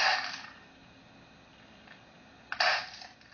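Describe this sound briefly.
A heavy Maglite flashlight banging hard on a laptop, about four blows, heard as a video played back through a laptop's small speakers.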